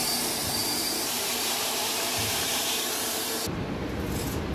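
6x48-inch belt sander with a 120-grit Cubitron belt grinding the edge of a long steel knife blade: a steady hiss of steel on the abrasive over the sander motor's hum. The grinding stops about three-quarters of the way through.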